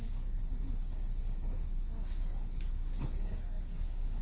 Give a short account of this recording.
inside the Trains, Sony PCM D50 + Soundman OKM II